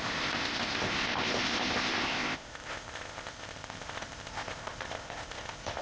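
City street noise: a steady hiss with scattered clicks and taps. About two and a half seconds in it cuts off abruptly to a much quieter background with faint taps.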